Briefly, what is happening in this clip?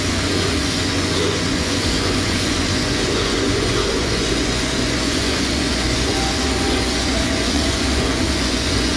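Abrasive blast cabinet running: a steady, unbroken hiss of compressed air and grit blasting a small metal stove part, with a low steady hum underneath.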